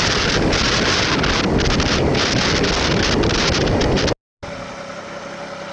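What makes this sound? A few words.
motorcycle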